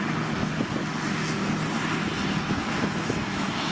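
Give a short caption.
John Deere combine harvester running while cutting wheat: a steady engine and machinery hum with several held tones under a constant rushing noise from the threshing.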